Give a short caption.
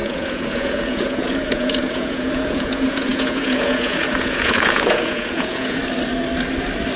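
Bicycle riding along a sandy dirt trail: tyre and frame noise over the ground, with a steady hum underneath and a few sharp knocks as the bike jolts over bumps.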